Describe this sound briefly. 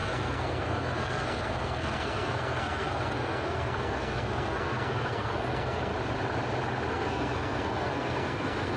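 A pair of Class 37 diesel locomotives working hard under load, their English Electric V12 engines giving the deep, steady thrash the class is known for.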